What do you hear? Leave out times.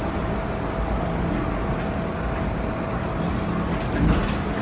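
Funicular railway car running on its incline track, heard from inside the cabin: a steady low rumble under a faint steady hum.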